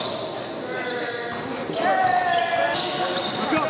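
Basketball bouncing on a hardwood gym floor during a pickup game, with players moving on the court, echoing in a large gym.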